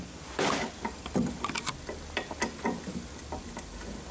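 Scattered light clicks and knocks of a screwdriver and a steel linear guide rail on an aluminium C-beam being handled on a wooden workbench, the loudest a sharp knock about half a second in.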